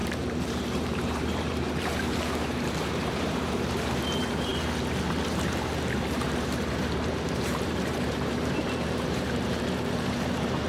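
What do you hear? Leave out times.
A small boat under way on a lake: a steady low motor hum with water washing along the hull. A few brief high chirps come through now and then.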